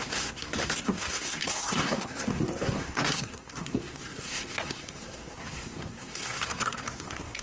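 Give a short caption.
Clinking, clattering and rattling of veterinary kit being handled: a metal box, a plastic toolbox and syringes knocked and sorted.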